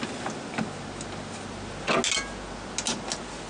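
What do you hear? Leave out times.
Scattered light metal clicks and clinks of an Allen key and screw against the steel bracket of a lathe indexing plunger as it is fitted.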